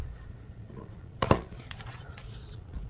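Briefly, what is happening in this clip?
Cardstock being handled and laid down on a wooden tabletop: several short taps and clicks.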